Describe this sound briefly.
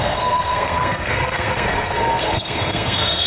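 Volleyball gym ambience: a steady background murmur of voices with a few scattered thumps and short squeaky tones from play on the court.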